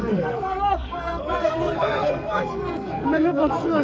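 Speech: a man speaking into a handheld microphone, with chatter from the people around him.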